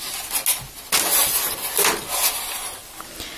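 Thin black plastic seedling cassettes being handled over a plastic tray: a sharp click about half a second in, then a rustle and a plastic clatter near the middle.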